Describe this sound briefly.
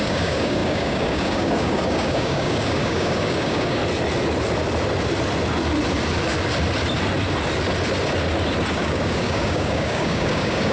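Mixed freight cars (tank cars, boxcars and covered hoppers) rolling past close by: a steady, loud rumble of steel wheels on the rails, with scattered clicks over the rail joints.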